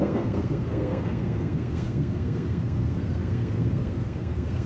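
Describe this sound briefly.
Seoul Subway Line 4 train heard from inside the passenger car: wheels rumbling on the track under a steady motor hum, easing off gradually as the train slows into the station.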